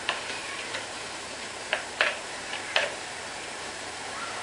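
Four light, sharp clicks of kitchen utensils tapping on cookware, scattered over about three seconds, against a faint steady background hiss.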